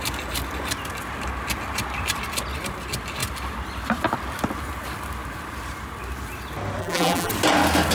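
Light clicks and taps as baked samsas are pried off the clay tandoor wall with a metal scraper and caught in a wire basket. Near the end comes a loud rattling scrape as the wire basket tips the crisp samsas out onto a steel tray.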